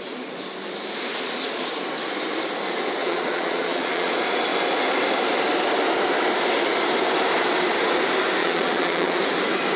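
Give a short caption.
R62A subway train at the platform and pulling out, its motors and wheels giving a loud, steady running noise.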